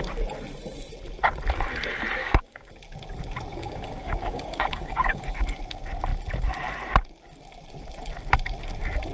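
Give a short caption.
Underwater sound heard by a camera in its housing: a scuba diver's regulator breathing, with exhaled air bubbles rushing and bubbling past and water moving around the camera.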